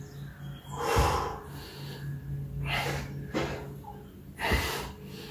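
A man breathing hard through a set of cross-body mountain climbers: three short, forceful exhales, about one every two seconds, two of them with a soft low thump.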